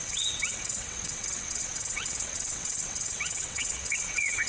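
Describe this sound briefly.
Outdoor nature ambience: a steady, evenly pulsing high-pitched insect chirring, with a few short bird calls over it, several quick downward-sweeping notes and a couple of brief chirps.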